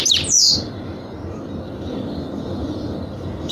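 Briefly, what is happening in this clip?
European goldfinch (black-headed form) giving its 'chir chir' call.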